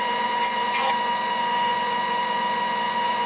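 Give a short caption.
Metal lathe running while a cutter in its spindle mills a mild steel block, a steady whine made of several fixed pitches.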